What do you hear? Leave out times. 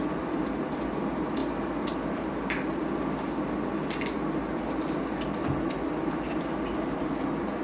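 Steamed blue crabs being picked apart by hand: irregular small cracks and clicks of shell breaking and meat being pulled out, over a steady background hum.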